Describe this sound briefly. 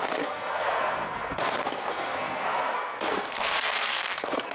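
Triumph consumer firework cake firing a rapid run of shots.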